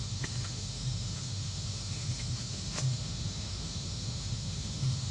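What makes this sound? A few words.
ambience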